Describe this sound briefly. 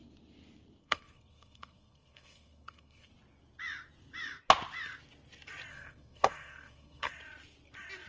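Split firewood logs knocked together and set down in a fire pit, giving sharp wooden knocks.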